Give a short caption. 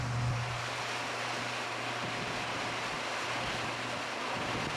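Suzuki outboard motor running steadily at towing speed, a constant low drone, with wind and rushing water from the wake.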